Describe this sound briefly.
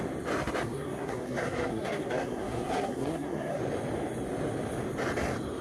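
Handheld gas torch flame running with a steady rushing noise while scorching wooden log-slice coasters.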